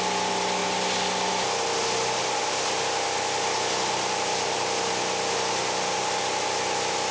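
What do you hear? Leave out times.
Plastic-recycling washing-line machinery running: an inclined screw conveyor lifting wet plastic flakes, with its electric drive motor and the plant around it. It makes a loud, steady hum with several held tones over a noisy rush.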